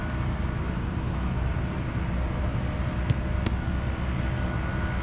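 Steady low outdoor rumble, with two sharp knocks a little over three seconds in, about half a second apart: soccer balls being struck during shooting drills.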